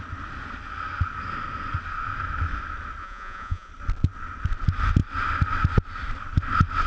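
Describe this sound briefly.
Skiing downhill: wind buffeting the action camera's microphone, with the skis scraping and chattering over groomed snow.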